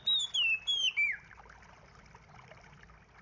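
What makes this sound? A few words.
magpie-robin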